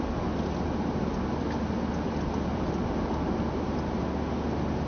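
Steady road noise inside a moving car's cabin: tyres on the asphalt and the engine's low drone, even throughout.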